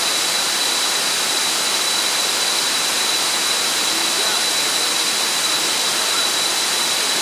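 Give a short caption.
Rushing water of a river cascading over rocks in a small waterfall: a dense, steady roar of white water that does not change. A thin, steady high-pitched tone sits over it.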